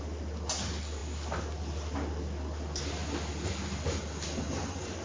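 Steady hum of processing-plant machinery, with crinkling of plastic vacuum bags as salmon fillets are handled; a high hiss sets in about three seconds in.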